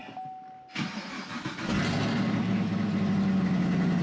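2018 Chevrolet Camaro ZL1's supercharged 6.2-litre LT4 V8 cranked by the starter and catching about two seconds in with a loud flare, then settling into a steady idle on its newly fitted battery. A car warning chime sounds just before the cranking begins.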